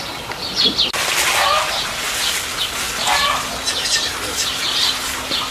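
Birds chirping, short high calls repeating over and over, with a couple of lower, longer calls among them.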